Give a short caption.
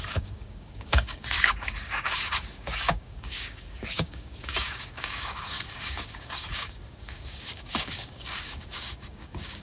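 Sticker sheets being handled and sorted by hand: sheets sliding, rustling and tapping against one another in irregular bursts, with occasional sharper clicks.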